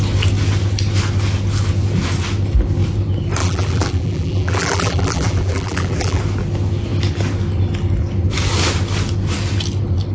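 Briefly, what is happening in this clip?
Chewing and crunching on fried chicken, with short crisp crunches now and then over a steady low hum.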